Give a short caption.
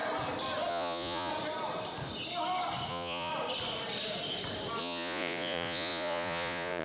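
Live basketball game on a hardwood gym floor: the ball bouncing, shoes squeaking in short bursts, and players' and onlookers' voices, all echoing in a large hall.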